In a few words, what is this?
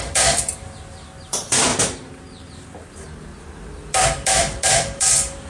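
hammer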